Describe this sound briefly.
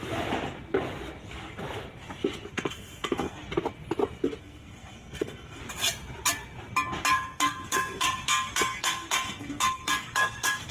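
A metal tool tapping and clinking repeatedly on a hard surface.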